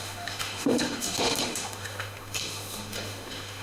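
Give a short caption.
Metal ladle scooping fish soup from a ceramic serving bowl and pouring it into a small bowl.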